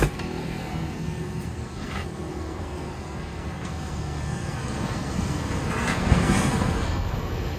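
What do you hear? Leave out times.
Diesel engine of a Hyundai HD120 truck idling steadily.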